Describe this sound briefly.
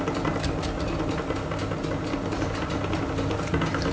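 Silicone whisk stirring a thin milk custard in a saucepan: the liquid sloshes.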